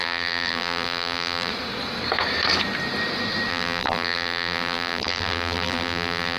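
Honeybees buzzing around an open hive, with a few sharp taps about two, three and a half and five seconds in.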